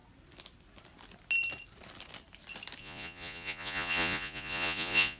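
A small silver-metal hand bell gives one short, bright ring about one and a half seconds in, and a faint ring again near the end. Between them, packaging rustles and crinkles as things are handled in the box.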